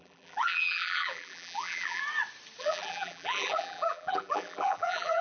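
People screaming high-pitched as ice-cold water is dumped over them in a cold water challenge, starting about half a second in after a brief hush and going on in repeated shrieks, with water splashing.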